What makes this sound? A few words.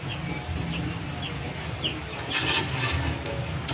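bamboo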